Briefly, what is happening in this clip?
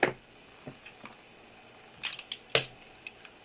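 Plastic shrink-wrap on a trading-card box being slit with a blade and peeled off, in short crinkles and tears, with scattered taps and clicks from the box being handled.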